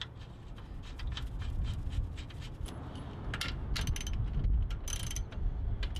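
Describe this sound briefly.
Spanners working the mounting bolts of a Land Rover panhard arm: a ratchet spanner clicking and metal tools clinking and scraping as the bolts are run in and tightened.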